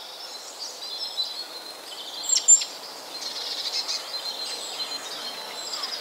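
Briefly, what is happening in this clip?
Small woodland songbirds singing and calling, a continual run of short high chirps and phrases.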